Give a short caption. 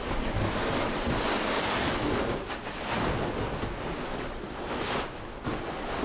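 Rustling of a pullover parka's fabric as it is pulled off over the head and folded, in uneven swells, with a few light knocks.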